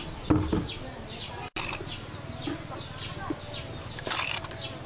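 A metal spoon knocking sharply once, about half a second in, with lighter knocks and scrapes as sugar is spooned over sliced sea snail meat in a plastic bowl. Faint high chirps sound throughout.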